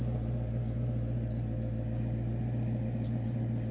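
A classic Porsche 911's air-cooled flat-six idling with a steady, even rumble as the car creeps forward.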